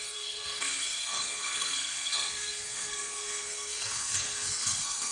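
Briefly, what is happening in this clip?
Cordless drill spinning a round scrub brush over a foam-soaked fabric car seat: a steady motor whine over a rasping scrubbing noise.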